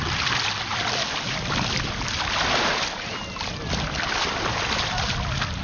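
Small waves lapping and washing in the shallows at the water's edge, with wind rumbling on the microphone.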